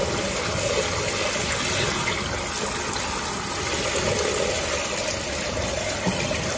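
A bucket of dirty water being poured out steadily, splashing onto a concrete floor and gushing through a trench drain grate.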